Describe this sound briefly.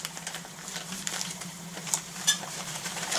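Plastic bag of brown sugar crinkling and rustling in the hands as it is opened and handled, with irregular crackles, over a steady low hum.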